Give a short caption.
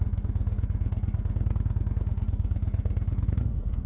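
Motorcycle engine running as the bike pulls away and rides along the road, a steady low engine note with a few sharp knocks along the way.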